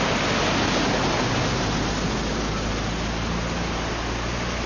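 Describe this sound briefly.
Floodwater splashing and churning as cars drive through a flooded street.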